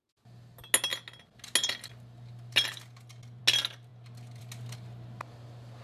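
Ice cubes dropping one at a time into a glass mason jar: four sharp clinks about a second apart over a steady low hum. After them come a couple of faint clicks.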